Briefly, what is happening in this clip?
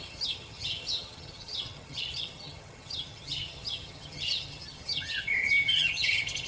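Several garden birds singing: a dense run of short, high chirps throughout, with a few lower sliding whistled phrases in between.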